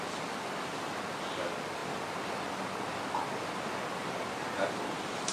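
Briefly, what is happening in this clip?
Steady rushing background noise with no clear pitch, with a few faint clicks and soft voice sounds over it.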